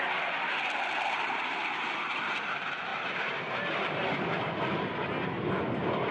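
Jet roar of Blue Angels F/A-18 Hornets, with their twin General Electric F404 turbofans, flying overhead in a climb. The roar has a high hissing edge at first and turns to a lower, rumbling roar in the second half.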